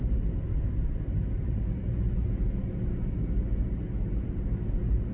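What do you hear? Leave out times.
A car driving at highway speed: a steady low rumble of tyre and engine noise with a faint hum.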